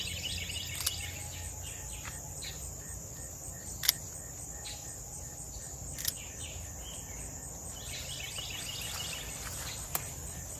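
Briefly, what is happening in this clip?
A steady chorus of insects, with scattered sharp clicks of hand pruning shears snipping okra pods and some rustling of the okra leaves.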